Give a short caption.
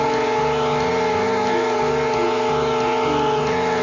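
Commercial lawn mower engine running steadily at one constant speed while mowing grass, heard close up from just above the engine.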